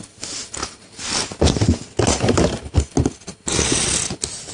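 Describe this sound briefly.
Stiff clear plastic blister pack being handled and worked open by hand: irregular crinkling, clicks and snaps of plastic with short gaps between.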